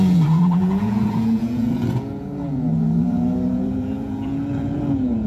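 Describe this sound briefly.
A race car's engine running at high revs.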